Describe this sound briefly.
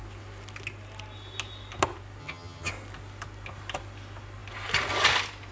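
Small clicks and taps of hands handling the plastic and metal parts of an open laptop chassis.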